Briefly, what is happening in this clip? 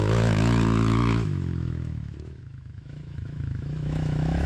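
Small youth dirt bike engines revving as several bikes ride past one after another, the pitch rising and falling with the throttle and gear changes.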